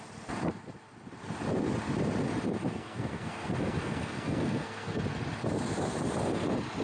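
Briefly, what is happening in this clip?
Truck engine running steadily, with wind buffeting the microphone in irregular gusts.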